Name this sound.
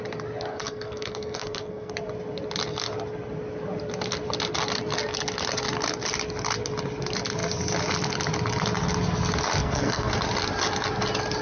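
plastic wrapper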